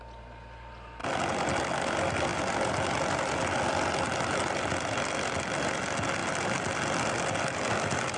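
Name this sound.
engine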